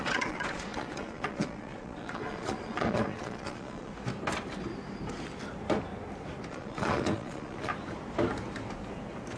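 Hard drive and power-supply cables being handled inside a steel PC case as the drive is worked into its drive bay: scattered clicks and knocks of metal and plastic, the loudest a sharp knock about six and a half seconds in.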